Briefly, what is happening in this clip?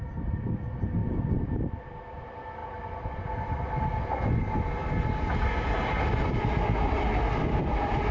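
Electrostar electric multiple unit moving through the station.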